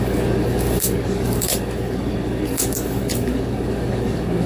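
Cockatoo chewing on a hanging toy of metal chain and wooden blocks: a handful of sharp clinks and clicks from the chain and the beak on the toy, over a steady low hum.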